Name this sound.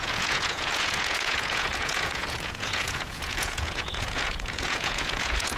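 paper rustling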